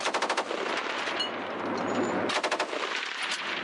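Vehicle-mounted automatic weapon firing two short bursts of rapid shots about two seconds apart, each burst ringing out in a rumbling echo.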